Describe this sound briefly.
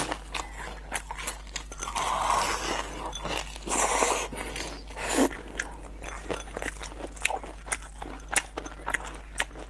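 Close-up eating sounds of a sugar-coated twisted doughnut: crunchy bites of the crust and chewing, in irregular crackly bursts.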